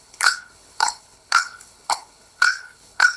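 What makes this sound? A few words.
mouth pops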